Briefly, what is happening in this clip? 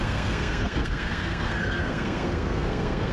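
Sodi SR4 390cc rental kart's single-cylinder four-stroke engine running hard at racing speed, without a break. A high squeal comes and goes several times over the engine and track noise.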